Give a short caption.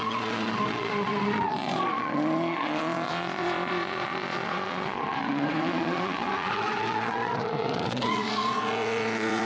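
Several cars doing donuts in tandem: engines held at high revs with tyres squealing on the pavement.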